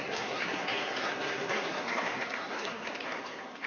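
Audience applause, many quick overlapping claps, dying away near the end.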